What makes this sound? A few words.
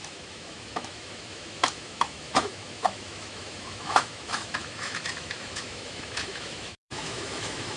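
knocks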